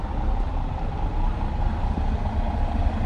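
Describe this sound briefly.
Heavy diesel truck engine idling steadily, a constant low rumble that neither rises nor falls.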